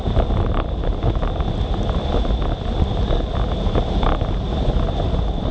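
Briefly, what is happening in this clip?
Steady wind rumble on the microphone of an action camera riding on a road bike, mixed with tyre noise on wet tarmac.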